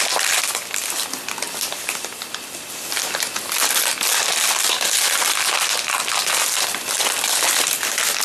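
Plastic packaging crinkling and crackling as hands work a Beyblade layer out of its wrapping, quieter at first and busier from about three and a half seconds in.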